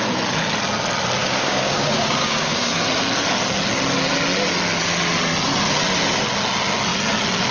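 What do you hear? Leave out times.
Many demolition derby compact cars' engines running at once, revving up and down in a steady, loud din.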